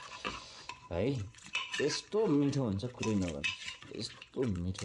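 Metal ladle stirring a stew in an aluminium pot, knocking and clinking against the pot's sides several times.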